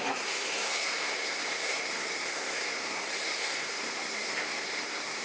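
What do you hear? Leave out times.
Tissue packing machines running: steady mechanical clatter and clicking under a constant machine whine.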